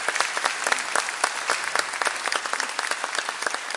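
Congregation applauding: many hands clapping in a dense, even patter.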